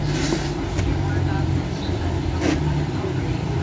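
Indistinct background voices over a steady low rumble, with a few faint clicks.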